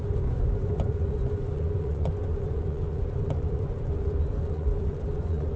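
Road noise heard inside the cabin of a moving car: a steady low rumble with a constant hum, and faint short ticks about every second and a quarter.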